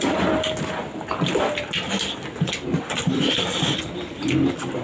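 Close-miked eating sounds: scattered lip smacks and clicks of people eating rice by hand, with several short, soft whiny calls between them.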